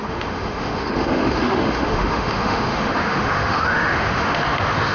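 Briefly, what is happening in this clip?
HO-scale model trains running on the layout.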